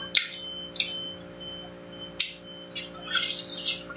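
Close-up eating sounds: chewing and wet lip smacks with a few sharp clicks, busier near the end as chicken is bitten into, over a faint steady high-pitched whine.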